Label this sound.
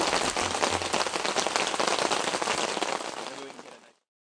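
rain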